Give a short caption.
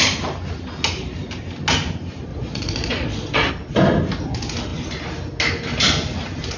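Metal tools and engine parts clinking and knocking as they are handled during diesel engine assembly: about a dozen irregular sharp clinks.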